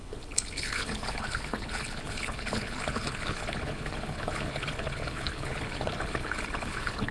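Washer fluid pouring from a plastic gallon jug into a car's windshield washer reservoir, a faint steady trickle that starts about half a second in and dies away near the end.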